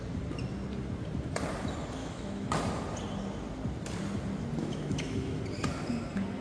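Badminton rally: rackets striking a shuttlecock in a reverberant hall, about six sharp hits roughly a second apart, with short squeaks of shoes on the court mat between them.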